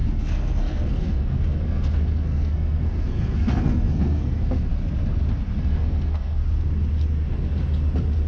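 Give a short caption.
Freight train of hopper cars rolling past with a loud, steady low rumble.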